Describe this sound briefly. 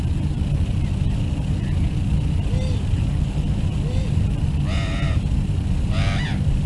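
Australian magpies calling: a series of short notes that bend up and down in pitch. They start faint and get more frequent and louder.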